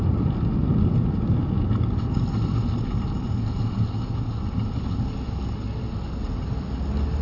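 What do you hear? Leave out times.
Wind and road noise from a bicycle riding on wet pavement, buffeting a handlebar-mounted action camera's microphone.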